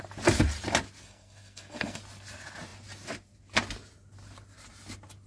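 Paper rustling as the pages of a printed instruction booklet are handled and turned over, in a few short rustles, the loudest about half a second in.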